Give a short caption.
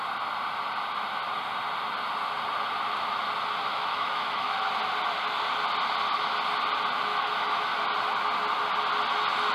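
Boeing 737-8's CFM LEAP-1B jet engines running at taxi power: a steady rushing whine with a humming tone underneath, growing gradually louder as the jet taxis closer.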